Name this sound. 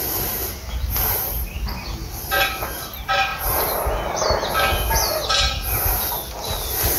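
bird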